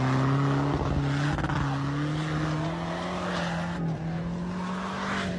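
Pickup truck engine held at high revs, a steady drone that slowly rises in pitch and drops near the end, as the truck drives hard through loose dirt. Thuds near the start and again about a second in as the truck lands and bounces.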